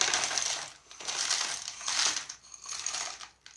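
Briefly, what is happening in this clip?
Small gravel pouring from a glass bowl into a flower pot.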